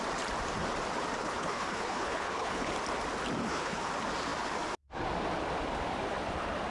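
Mountain river rushing steadily, broken by a brief gap of silence about five seconds in.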